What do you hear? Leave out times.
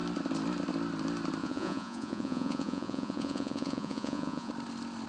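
Off-road motorcycle engine running along a rocky trail, its pitch rising and falling repeatedly with the throttle, with knocks and clatter from the bike over stones.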